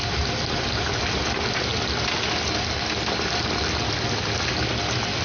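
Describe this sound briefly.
Sweet-and-sour sauce bubbling and sizzling in a wok around fried tilapia. A metal spatula scrapes and taps the pan a few times.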